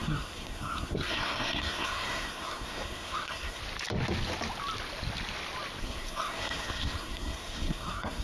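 Water lapping and dripping against a kayak drifting at rest, with small splashes and faint wind rumble, and one sharp knock about four seconds in.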